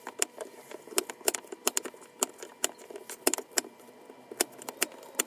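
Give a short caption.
A run of kitchen sounds: water splashing as raw chicken pieces are rinsed by hand in a colander in a steel sink.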